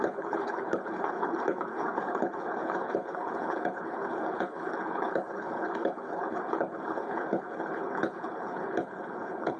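Sharp single clicks or claps repeating evenly, about one every three-quarters of a second, over a steady hiss of background noise.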